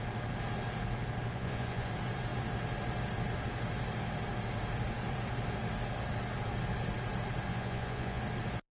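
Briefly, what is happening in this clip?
A steady mechanical hum with a strong low drone, faint steady higher tones and a haze of hiss, unchanging throughout.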